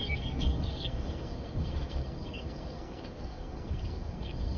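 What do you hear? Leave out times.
Woodland ambience: small birds give scattered short chirps over a steady low rumble.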